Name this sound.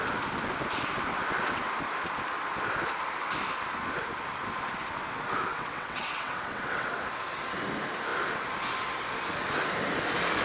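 road traffic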